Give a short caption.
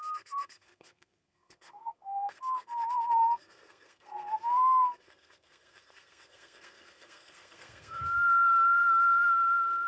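A person whistling a wandering tune in short phrases, stepping between notes.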